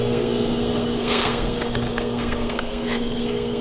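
A steady low hum with a brief rustle about one and a half seconds in, followed by a few faint irregular clicks.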